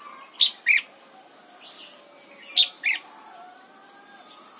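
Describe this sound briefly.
Red-whiskered bulbul singing.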